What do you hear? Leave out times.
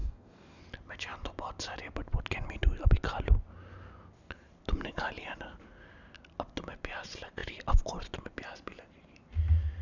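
Soft whispering close to the microphone, broken up by irregular clicks and handling noises.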